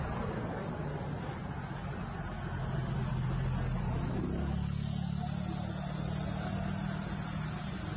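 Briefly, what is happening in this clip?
Steady outdoor rumble.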